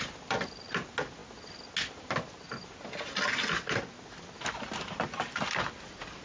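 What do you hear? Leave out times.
Irregular knocks and clatter of bamboo poles being handled and struck while a bamboo frame is put together, some knocks coming in quick runs.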